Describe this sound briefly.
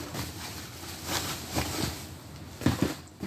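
Handling noise as a small device is packed back into its bag: rustling with a few soft knocks.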